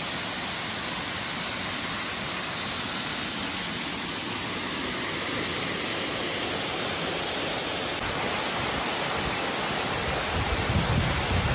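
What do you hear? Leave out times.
Steady rushing hiss of a waterfall cascading over boulders into a creek pool.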